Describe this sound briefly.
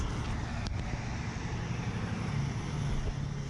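Road traffic passing close by over a steady low engine drone.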